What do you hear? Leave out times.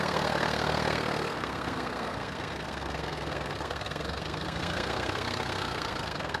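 Vintage steel-wheeled tractor's engine running steadily while it pulls a plough through a field.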